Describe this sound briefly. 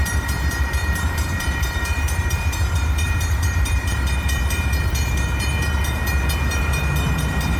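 Railroad grade-crossing warning bell ringing steadily with the gates down, over a constant low rumble.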